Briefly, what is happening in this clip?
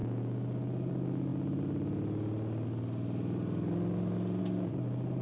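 Cammed 5.3-liter LS V8 in a Ford Ranger pulling in gear, heard from inside the cab. Its note climbs slowly.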